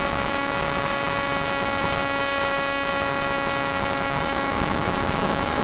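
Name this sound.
model airplane motor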